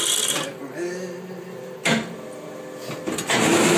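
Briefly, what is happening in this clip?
Minipack FM76 shrink-wrapping machine working through repeated cycles.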